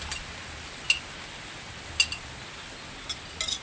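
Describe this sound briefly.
Metal spoons clinking and scraping against plates as two people eat, in scattered, irregular taps, over a steady low rumble.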